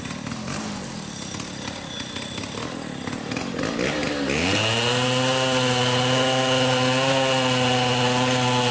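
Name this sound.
engine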